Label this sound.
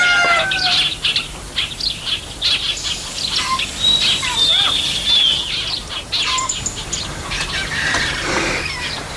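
rooster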